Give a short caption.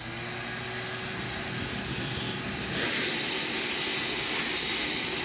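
A few light knocks.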